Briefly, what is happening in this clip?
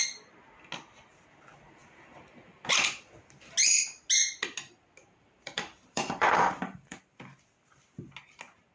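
Irregular sharp metallic clicks, clacks and taps from a Kimar pistol being worked on with a screwdriver and pliers, a couple of them ringing briefly. The work is to free a round clogged in the pistol.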